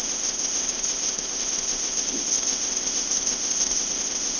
Žvejų g., Ringaudai, Lithuania - Grasshoppers
Grasshoppers chirping late in the evening in a suburban garden. Recorded with Olympus LS-10.